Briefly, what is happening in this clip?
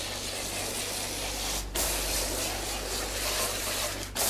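Self-service wash-bay pressure lance spraying foam in a steady hissing jet, over a steady low hum. The spray breaks off briefly a few times.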